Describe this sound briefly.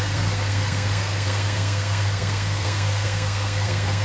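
Steady low motor hum throughout.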